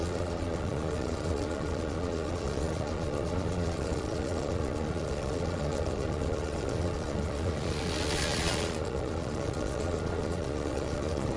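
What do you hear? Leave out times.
Dexter T900 commercial front-load washer running mid-cycle, a steady low hum and rumble of motor and drum.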